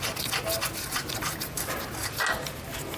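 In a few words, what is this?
nut threading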